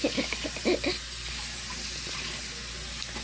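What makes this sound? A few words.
voice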